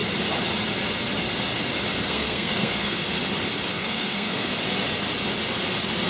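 Steam hissing steadily from the K4 2-6-0 steam locomotive 'The Great Marquess' as it stands with steam escaping, without any exhaust beats.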